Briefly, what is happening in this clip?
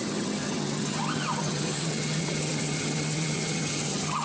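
MultiCam 3000 Series CNC router starting up and homing.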